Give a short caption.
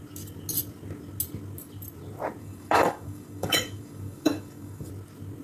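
Two metal forks shredding cooked chicken on a plastic cutting board: irregular taps and scrapes of the tines against the board.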